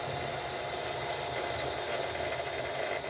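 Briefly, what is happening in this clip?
Milling machine running slowly, around 170 RPM, with a 20 mm twist drill cutting down into a metal block: a steady motor and gear drone with a held mid-pitched whine.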